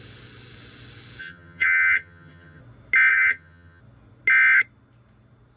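Three short, buzzy Emergency Alert System end-of-message (SAME "NNNN") data bursts, each about a third of a second long and about a second apart, sent over the radio to close the severe thunderstorm warning. Faint radio hiss comes before them.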